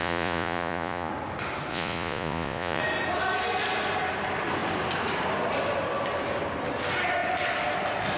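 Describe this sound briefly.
Ice hockey rink sound during play: spectators shouting and calling out over a steady din. Stick, puck and board hits give scattered thumps and slams.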